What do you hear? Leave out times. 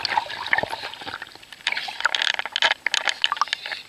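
Water sloshing and bubbling around a camera held underwater beside a snorkeler: spells of crackling, fizzing bubble noise and splashes come and go, with quiet stretches between.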